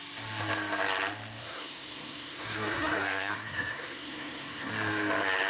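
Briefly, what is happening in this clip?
Scratch-built CNC mill's spindle at about 8000 RPM driving a 3 mm single-flute upcut end mill through 5 mm aluminium.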